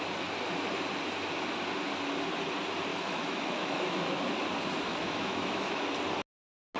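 Steady, even hiss of indoor room noise. It cuts to dead silence for about half a second near the end, then resumes unchanged.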